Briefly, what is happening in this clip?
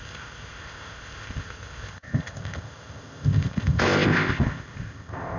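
Carl Gustaf 84 mm recoilless rifle live fire on a range.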